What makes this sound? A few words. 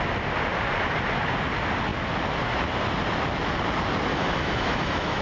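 wind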